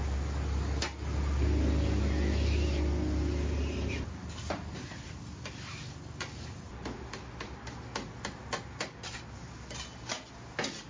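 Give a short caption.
Metal spatulas scraping and clacking on a hot flat-top griddle while food sizzles.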